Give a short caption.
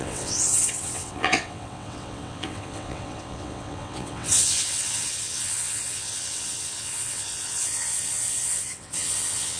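Abrasive cloth pressed against a drill chuck spinning in a metal lathe: a steady rubbing hiss over the lathe's low hum.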